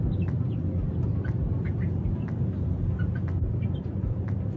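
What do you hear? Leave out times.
Backyard hens making soft, short calls, a scattering of brief high peeps and clucks over a steady low background rumble.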